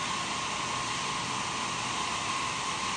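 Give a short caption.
Automatic stone-turning lathe at work: a motor-driven circular diamond blade grinds into a rotating stone cylinder. It makes a steady, loud grinding hiss with a constant high whine.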